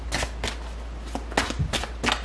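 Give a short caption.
A deck of tarot cards being shuffled by hand.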